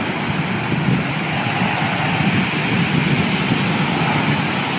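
Steady wash of small surf breaking on a sandy beach, with wind buffeting the microphone.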